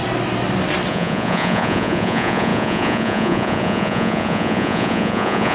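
LiftMaster 8500 wall-mount jackshaft opener closing a sectional garage door: a steady motor hum as the door rolls down its tracks, with a few faint clicks.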